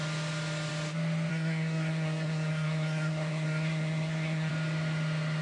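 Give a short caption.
Random orbital sander running steadily with a constant hum, its pad sanding the varnish off wooden cabin panelling.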